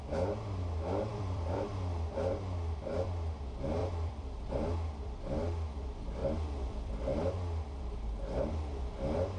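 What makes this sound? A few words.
car engine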